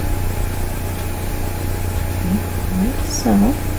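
A steady low hum runs throughout, with a brief murmur of a voice near the end.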